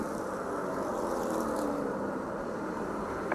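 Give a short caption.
Race cars running laps on a short oval track.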